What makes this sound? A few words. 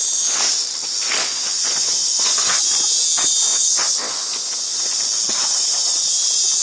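insects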